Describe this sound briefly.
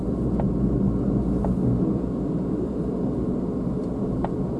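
Steady car engine and road noise heard from inside the cabin while driving, a low rumble with a few faint clicks and knocks from bumps in the road.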